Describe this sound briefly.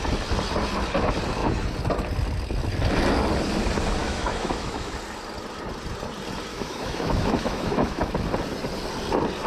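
Wind rushing over the microphone mixed with tyre and rattle noise from a bike ridden fast down an enduro stage. It surges and eases.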